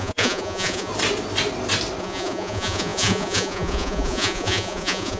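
Knife chopping fresh parsley on a bamboo cutting board: quick, uneven taps of the blade through the leaves onto the wood, about three a second.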